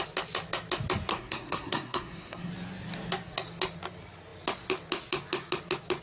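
A thin metal spatula tapping quickly and evenly against a small tray while working a white milk-and-herb paste, about five or six sharp clicks a second. The tapping stops about two seconds in, returns as a few scattered taps, then runs fast again before stopping shortly before the end.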